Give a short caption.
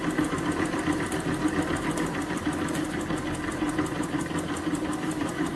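Homemade single-cylinder oscillating (wobbler) steam engine running steadily on steam from a small boiler fired by a single burner, making a fast, even mechanical beat.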